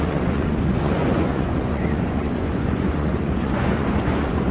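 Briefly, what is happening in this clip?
Water washing and breaking along the hull of a large passing ship, its bow wave and wake, over a low steady rumble, with wind on the microphone.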